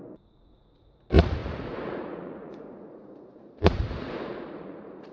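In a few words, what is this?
pistol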